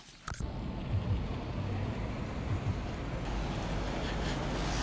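Outdoor street ambience: a steady low rumble of road traffic and passing cars, which starts abruptly after a few short clicks.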